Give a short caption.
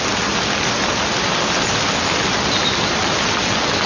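Gentle rain falling steadily: an even hiss with scattered faint drop taps.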